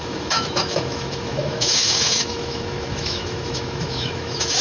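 Stick welder's arc sizzling in two short bursts, about two seconds in and again near the end, over a steady faint hum, with a few light clicks near the start.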